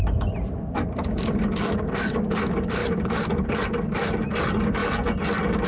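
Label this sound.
socket ratchet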